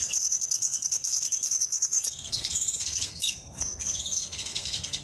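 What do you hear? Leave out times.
Caged male crimson sunbird singing: fast, high-pitched twittering phrases and rapid trills, one after another with short pauses.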